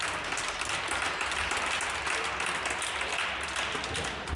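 A run of sharp, irregular clacks and taps from floorball play, with plastic ball and sticks striking, echoing in a large sports hall.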